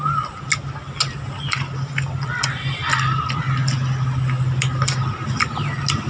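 Mouth sounds of eating by hand: sharp lip smacks and clicks at uneven intervals, about nine of them, over a steady low hum.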